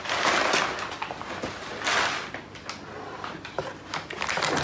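Crumpled brown kraft packing paper rustling and crinkling as it is pulled out of a cardboard box, in a few separate bursts, with a few light clicks near the end.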